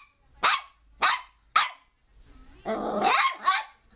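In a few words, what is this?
dog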